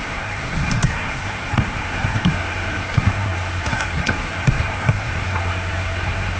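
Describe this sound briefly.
Irregular clicks from a computer mouse and keyboard keys, single and in short clusters, over a faint steady electrical hum.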